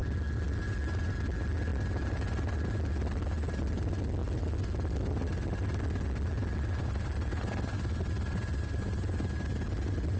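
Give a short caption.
Helicopter engine and rotor noise heard from on board: a steady, low, heavy drone with a few faint, thin whining tones above it.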